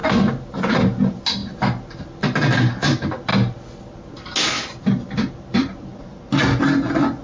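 Handling noise as a glass printer door is worked onto 3D-printed plastic hinges: scattered knocks, clicks and rubbing of glass and plastic against the frame, with a sharp knock a little past halfway.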